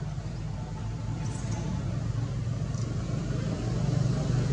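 A motor vehicle's engine running nearby, a low steady hum that grows louder toward the end.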